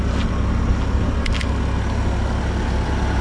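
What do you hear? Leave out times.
Chevrolet Corvette C5's 5.7-litre V8 and road noise during a drive, a steady low rumble.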